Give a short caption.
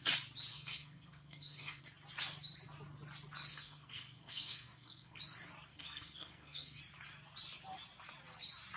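A bird calling.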